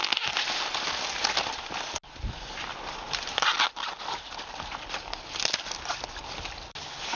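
Maize leaves rustling and crackling as ears of corn are pulled and snapped off the stalks by hand, with many short snaps and crunches.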